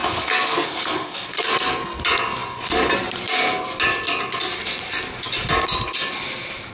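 Steel tie wire and pliers clicking and clinking against rebar as a wire tie is wrapped and twisted by hand, a quick irregular run of small metallic ticks with a few duller thumps.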